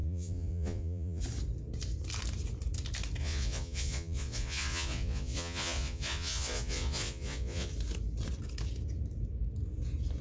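Crinkly wrapper of a trading-card pack being torn open and handled, a run of short crackling rips that is busiest in the middle.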